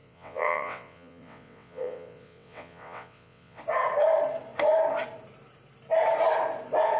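Dog barking: a run of about seven short, pitched barks, most of them in the second half. The dog is unhappy.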